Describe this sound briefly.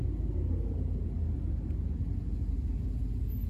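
Steady low rumble of a moving vehicle, with no sudden changes.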